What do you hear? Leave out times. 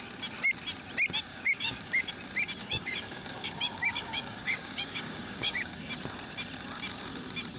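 Pied avocets calling.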